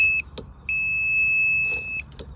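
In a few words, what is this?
voltage tester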